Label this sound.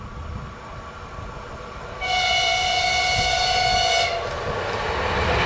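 train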